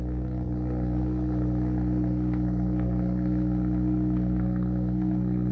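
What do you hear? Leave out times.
2015 Subaru WRX's turbocharged 2.0-litre flat-four heard at its quad exhaust tips, just fired on a cold start.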